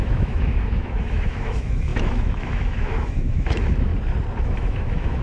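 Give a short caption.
Specialized Stumpjumper mountain bike rolling fast down a dry dirt singletrack: a steady tyre rumble with wind buffeting the microphone, and a few sharp clicks and rattles from the bike over the bumps.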